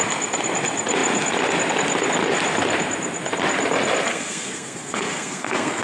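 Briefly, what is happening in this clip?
Aerial fireworks going off: about seven loud bangs from bursting shells spread over the half-minute, with many smaller crackling pops in between and a longer spell of crackle after one of the bursts.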